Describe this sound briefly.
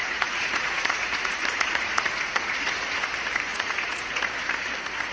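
Applause from a crowd, many hands clapping in a dense patter. It holds steady.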